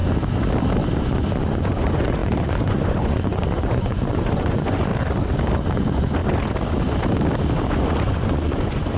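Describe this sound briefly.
Motorcycle under way: steady wind noise on the microphone over the engine running.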